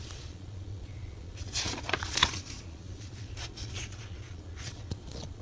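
Pages of a spiral-bound sketchbook being handled and turned, with a short paper rustle about one and a half seconds in and a few light clicks after, over a low steady hum.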